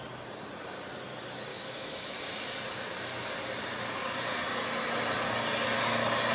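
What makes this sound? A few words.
ute engine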